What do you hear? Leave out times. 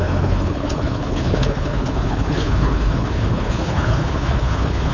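Steady road traffic noise: motor vehicle engines and a constant low rumble.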